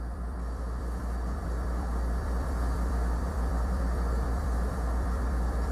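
A steady low hum under an even rushing noise, growing slowly louder over the first three seconds and then holding steady.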